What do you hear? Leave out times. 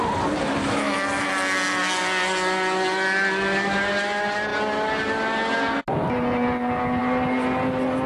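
Touring car racing engines running at high revs as the cars go by, the engine notes rising and falling in pitch as they pass and accelerate.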